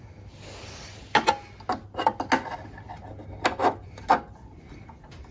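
Handling noise from hard objects being moved and set down. A brief rustle comes first, then a run of about eight sharp knocks and clatters over some three seconds, the last near the end the loudest.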